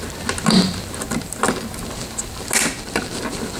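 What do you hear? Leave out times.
Plastic wire-harness plugs being pulled off a refrigerator control board: about a dozen irregular sharp clicks and short rattles of plastic connectors and wires.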